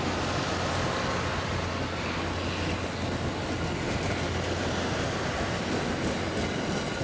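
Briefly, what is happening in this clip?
MBTA commuter rail train of bilevel coaches passing close by: a steady rumble of wheels on the rails with a low hum, fading as the train draws away.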